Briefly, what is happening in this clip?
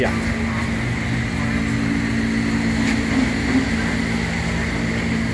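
Cordless drill boring through car-body sheet steel to drill out spot welds.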